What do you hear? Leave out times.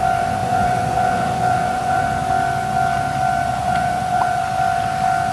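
A level-crossing warning alarm rings on one steady repeating tone. Under it, the low rumble of the KiHa 2403 diesel railcar as it pulls slowly away.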